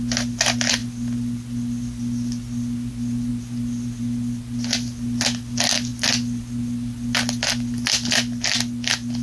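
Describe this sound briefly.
A 3x3 Rubik's cube being turned by hand: irregular sharp clicks as the layers snap round, coming in quick runs with pauses between, over a steady low hum.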